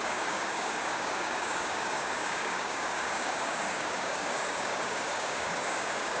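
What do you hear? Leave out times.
Small waterfall pouring steadily onto rock and onto a person sitting in its flow, a constant, even rushing of water.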